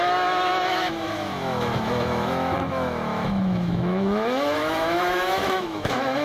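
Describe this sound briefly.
Off-road rally buggy engines revving hard on dirt stages, several passes one after another. The pitch climbs under acceleration and drops at each gear change or lift.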